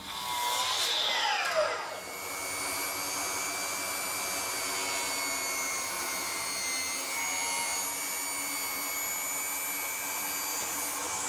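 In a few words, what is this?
table saw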